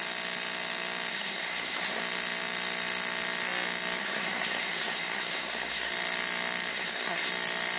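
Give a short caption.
AC TIG welding arc from a Lincoln Electric Aspect 230 on cast aluminum, running with its automatic frequency setting at nearly full pedal.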